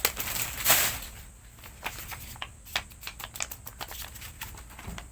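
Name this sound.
packaging material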